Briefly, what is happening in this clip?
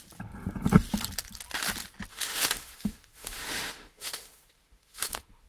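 Irregular crunching and rustling of dry leaves and cashew branches as someone moves on foot through the trees, in short uneven bursts with brief pauses.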